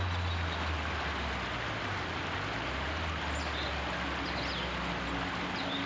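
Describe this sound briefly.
Volvo 1.9 T4's turbocharged four-cylinder.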